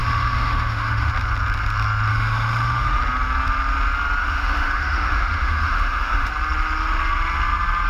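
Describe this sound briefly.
Racing kart engine at full race pace, its note climbing in long sweeps and dipping back several times as the driver brakes and accelerates through the corners.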